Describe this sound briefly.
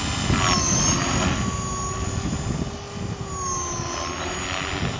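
Nitro-engined radio-controlled helicopter spooling up.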